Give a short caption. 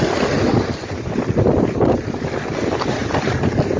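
Skis scraping over packed snow during a downhill run, with wind buffeting the microphone; the noise rises and falls in irregular surges.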